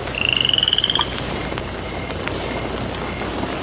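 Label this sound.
frog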